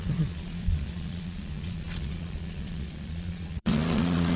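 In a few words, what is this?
machine hum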